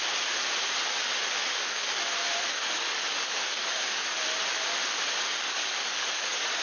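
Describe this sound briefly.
Hailstorm with heavy rain: hailstones and rain pelting the ground, leaves and road in a loud, steady hiss that does not let up.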